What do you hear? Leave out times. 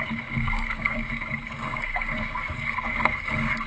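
Water rushing and slapping along a Solo sailing dinghy's hull under way, with wind buffeting the microphone.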